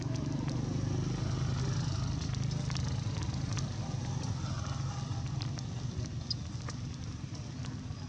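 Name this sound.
engine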